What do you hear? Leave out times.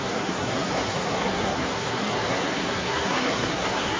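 Waterfall and stream water rushing in a steady, even roar.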